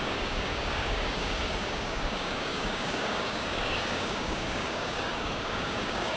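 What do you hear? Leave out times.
Jet engines of a Boeing 787-9 running at ground idle on the apron.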